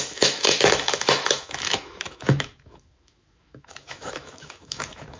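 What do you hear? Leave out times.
Packing tape being peeled and ripped off a cardboard shipping box, with crinkling of the wrapping.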